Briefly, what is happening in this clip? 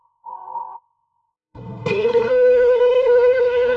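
Steam locomotive whistles.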